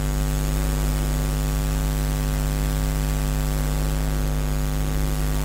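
Steady low electrical hum of a rotary glass-engraving drill running, as a soft grey rubber burr shades the glass.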